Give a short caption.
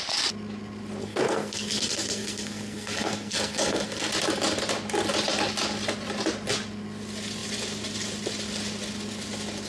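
Toppling dominoes: dense runs of rapid clicking and clattering as chains fall, in several bursts separated by quieter stretches, under a steady low electrical hum.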